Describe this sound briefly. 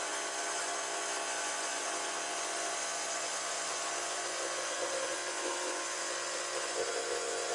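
Small diamond-blade saw cutting a geode, the stone held by hand against the spinning blade.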